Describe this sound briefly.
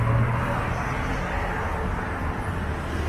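Street traffic: a steady low rumble of passing motor vehicles.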